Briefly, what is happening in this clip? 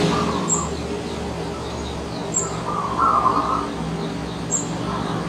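Zebra dove cooing.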